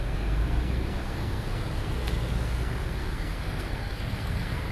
Zhongzheng Road, Zhongli City - Intersection
The corner of the road, Traffic Noise, Zoom H4n + Soundman OKM II